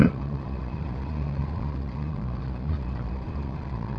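A short cough or throat sound at the very start, then a steady low hum of background noise.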